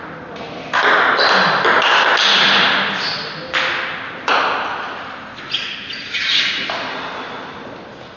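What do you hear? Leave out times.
Table tennis rallies: the celluloid-type plastic ball clicking off rubber-faced paddles and bouncing on the table in quick runs of hits, each click trailing off in a long echo in the hall. Three rallies follow one another.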